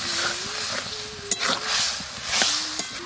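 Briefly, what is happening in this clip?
Curry hissing and sizzling in a hot kadai just after water has gone into the spices, with a metal spatula stirring and clicking against the pan a few times.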